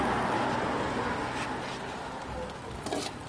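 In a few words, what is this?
engine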